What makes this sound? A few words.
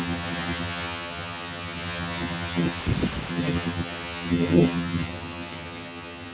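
wind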